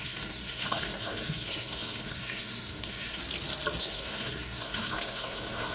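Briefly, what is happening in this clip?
A kitchen tap running into the sink.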